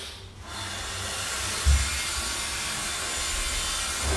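A steady hiss comes in about half a second in and holds, with a couple of dull low thumps.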